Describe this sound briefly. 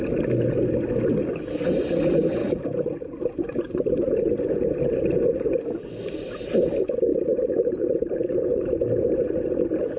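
Scuba diver breathing through a regulator underwater.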